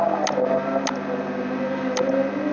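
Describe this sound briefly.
Computer mouse clicking: about eight sharp, separate clicks at irregular intervals, over a low steady hum.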